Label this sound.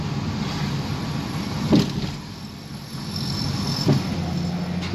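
car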